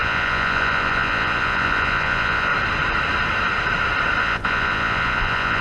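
P-SB7 spirit box, a radio-sweeping ghost box, giving out steady hissing static. It drops out for an instant a little before four and a half seconds in and cuts off sharply just before the end.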